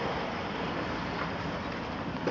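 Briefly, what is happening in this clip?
Excavators working on a demolition site.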